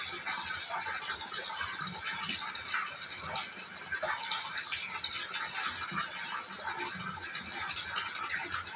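Water in a stone-lined soaking pool: a steady wash of moving water with many small irregular splashes, drips and lapping as a bather shifts in it.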